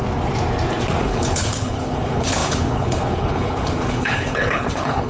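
A metal spoon clinking against a stainless steel sauté pan as olives are spooned into it, a few separate clinks, then a quick cluster of metallic clinks near the end. Under them runs the steady low hiss of chicken broth simmering in the pan.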